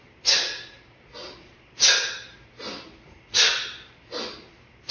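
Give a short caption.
A person's forceful breathing through a set of kettlebell swings.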